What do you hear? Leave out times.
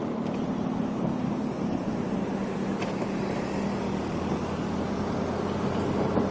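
Wind buffeting the microphone of a moving motorcycle, over a steady engine and road noise.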